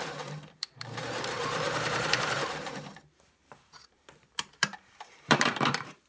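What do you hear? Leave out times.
Electric sewing machine stitching a seam through two layers of flannel in four steady runs with brief stops between them.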